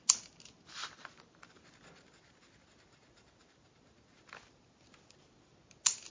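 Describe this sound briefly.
Pen and paper handling on a drawing table.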